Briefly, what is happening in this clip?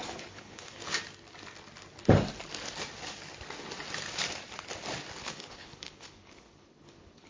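Packaging crinkling and rustling in irregular bursts as it is handled.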